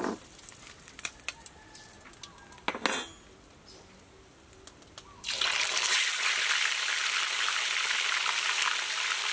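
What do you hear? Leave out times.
Chunks of fish deep-frying in hot oil in a wok.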